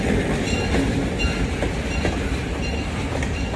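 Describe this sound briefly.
Freight train of tank cars and hopper cars rolling past: steady rumble of the wheels with repeated clicks over the rail joints.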